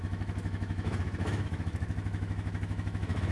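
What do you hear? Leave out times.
Four-wheeler (ATV) engine restarting.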